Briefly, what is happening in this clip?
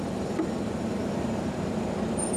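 A motor vehicle engine running steadily with a low hum.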